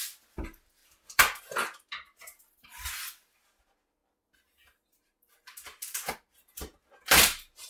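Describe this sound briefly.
A cardboard shipping box being cut and pulled open by hand, with a series of short sharp knocks and brief tearing and rustling of cardboard and tape. Dogs bark in the background.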